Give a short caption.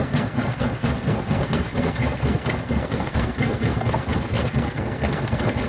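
Jaw crusher running under load, breaking stone between its corrugated jaw plates: a steady heavy machine rumble with a fast, continuous clatter.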